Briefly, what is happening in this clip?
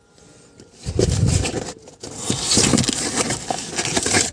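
A cardboard shipping box being torn open by hand.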